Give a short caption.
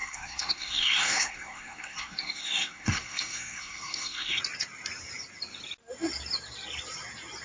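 Birds calling in the background with short, repeated downward-sweeping chirps.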